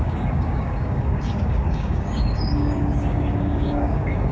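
Outdoor ambience: a steady low rumble with scattered faint bird chirps. A brief steady tone sounds about two and a half seconds in.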